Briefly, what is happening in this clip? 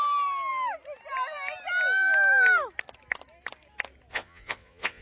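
A spectator cheering a goal: two long, held, high-pitched yells.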